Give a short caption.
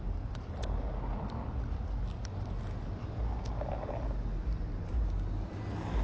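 City street traffic.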